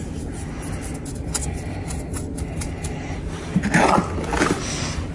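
Hands adding salt from a wooden salt cellar to a food processor bowl: faint scratches and light ticks, then a brief, louder scraping clatter about four seconds in.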